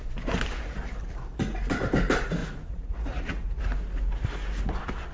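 A car's three-point seat belt webbing rustling and sliding as it is pulled and routed through the plastic impact shield of a child car seat, with a few short knocks from handling the belt and shield. The rustle is densest about one and a half seconds in.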